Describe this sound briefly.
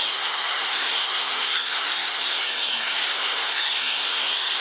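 Corded power drill spinning a paddle mixer through epoxy and sand in a plastic bucket, the motor's pitch wavering as the load changes.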